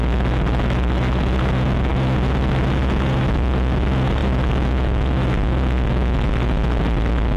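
Motorcycle engine running steadily at road speed, mixed with heavy wind noise on the camera microphone; very loud throughout.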